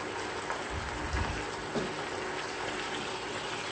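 Pumpkin pieces sizzling steadily in a non-stick frying pan while being stirred with a spatula, with a few soft knocks of the spatula against the pan.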